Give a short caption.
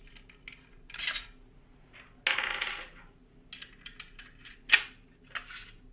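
Metal clinks, rattles and scrapes of a mounting bracket's bolts and hardware being handled and fitted together by hand.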